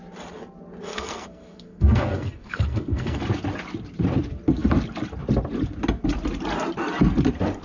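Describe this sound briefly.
Electric drain-cleaning machine's motor running.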